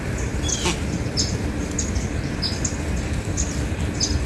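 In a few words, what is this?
birds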